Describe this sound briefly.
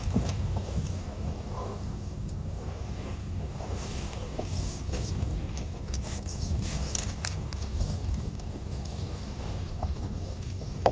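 Small fishing boat's motor running low and steady under wind and water noise.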